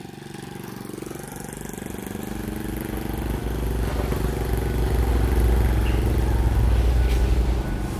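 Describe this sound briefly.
Motor vehicle engine noise.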